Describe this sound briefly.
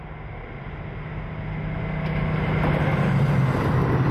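A JR Freight DF200 diesel-electric locomotive approaching.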